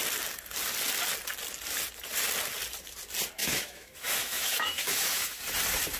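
Plastic packaging and bubble wrap crinkling and rustling as they are handled. Two sharp snaps, about three and a half and four and a half seconds in, are the loudest sounds.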